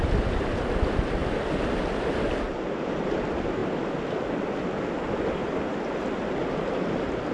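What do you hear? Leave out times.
Yoshino River rapids running steadily, a constant rush of water.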